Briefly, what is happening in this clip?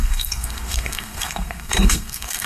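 Close-miked chewing of tteokbokki rice cakes in sauce: a dense, irregular run of wet mouth clicks and smacks.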